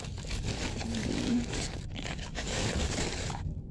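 Crinkling and rustling of packaging as a small cardboard lipstick box is opened and the lipstick tube taken out, stopping about three and a half seconds in.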